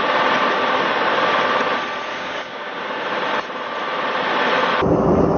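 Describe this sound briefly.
Steady rushing rail noise of trains on the move, heard from the open doorway of a moving passenger coach as another train runs alongside.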